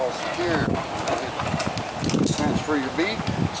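Low voices talking, with a short cluster of sharp metal clicks about halfway through as harness carabiners are clipped onto the zip-line trolley.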